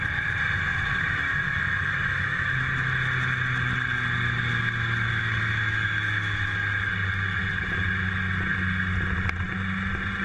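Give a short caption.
Motorcycle engine running at cruising speed, heard from a camera mounted on the bike, under a constant rush of wind and road noise.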